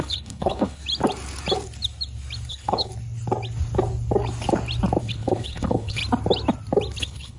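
Mother hens clucking in short, repeated calls as they peck at watermelon, the food call that shows chicks what to eat, while chicks give frequent short high peeps.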